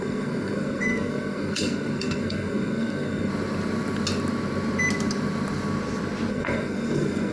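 Panasonic inverter microwave oven being set and run: a steady hum as it runs, two short high beeps as its controls are used, and a few sharp clicks.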